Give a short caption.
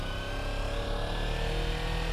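Sportbike engine pulling in gear, its pitch rising slowly as the motorcycle gains speed, heard from the rider's seat.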